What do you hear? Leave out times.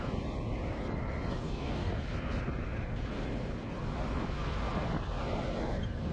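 Vehicle driving over the trail with wind on the microphone: a steady, rough rumble.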